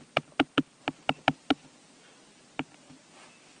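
Stylus tapping on an iPad's glass screen while handwriting a word: a quick, uneven run of sharp little clicks over the first couple of seconds, then a single click about three seconds in.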